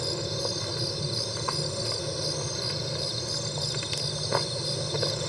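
Crickets chirping steadily as night-time ambience, with a couple of soft footfalls on dry soil about two and four and a half seconds in.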